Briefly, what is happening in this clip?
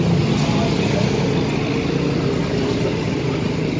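An engine running steadily with an even hum.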